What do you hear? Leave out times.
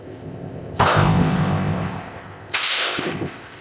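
Gunfire in a street battle.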